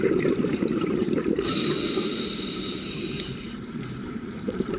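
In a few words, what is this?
water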